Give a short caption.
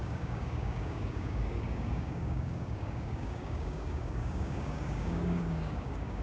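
Road traffic on a busy city street: the steady low rumble of passing cars, vans and lorries.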